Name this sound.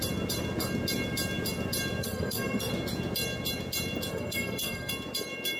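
train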